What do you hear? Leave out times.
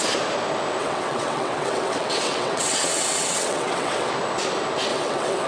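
Continuous din of car-body assembly machinery with a steady whine.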